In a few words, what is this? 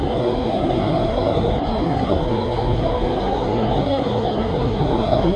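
ocean waves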